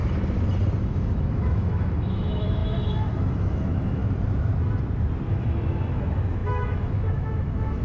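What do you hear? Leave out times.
Busy city street traffic: a steady rumble of engines with repeated short horn toots, and the voices of people nearby.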